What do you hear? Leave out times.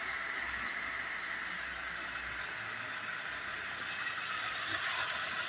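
Sanches Blanes geared column drill press running at a higher spindle speed: a steady mechanical hum from the motor and gearhead.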